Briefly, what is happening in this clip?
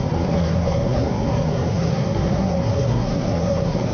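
Cabin noise of a Mooney single-engine piston airplane in flight: the engine and propeller run steadily at constant power, with airflow rushing past.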